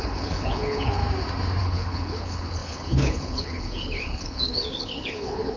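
Outdoor ambience: small birds chirping in short bursts over a steady high insect chirring and a low rumble, with a single sharp knock about two and a half seconds in.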